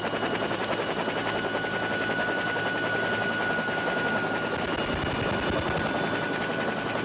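Steady mechanical engine drone with a fast, even pulsing and a faint steady high whine over it.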